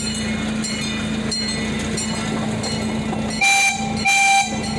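A miniature amusement-park train running with a steady hum, and its horn sounding two short toots a little over half a second apart, near the end.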